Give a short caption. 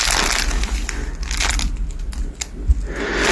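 Plastic wrapping on a packaged bedsheet crinkling faintly as it is handled.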